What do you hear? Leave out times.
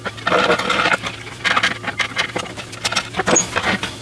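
Handheld high-speed rotary tool grinding wood at a cabinet door's broken joint to clean up the break.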